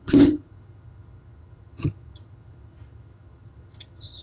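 A few short clicks and knocks: a loud one about half a second in, a fainter one near two seconds and another near the end.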